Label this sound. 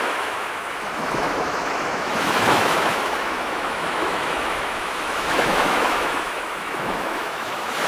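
ocean waves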